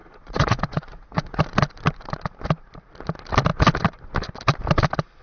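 Mountain bike rattling and knocking as it is ridden fast over rough dirt, a quick irregular run of sharp knocks and clatter through the camera mount that stops about five seconds in.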